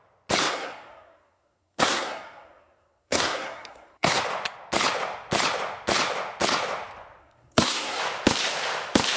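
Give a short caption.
CMMG Mk-W Anvil, an AR-type rifle in .458 SOCOM, fired semi-automatically.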